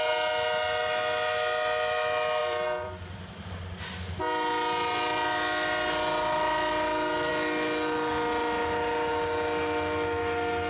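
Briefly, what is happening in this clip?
Union Pacific GP38-2 diesel locomotive's air horn sounding the grade-crossing signal: two long blasts, a short one and a long one.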